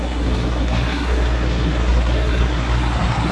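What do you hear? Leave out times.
Steady low rumble of city traffic.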